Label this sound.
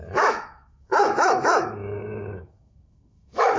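dog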